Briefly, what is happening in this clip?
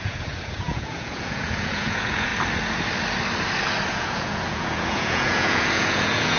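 Road traffic passing, with wind rumbling on the microphone.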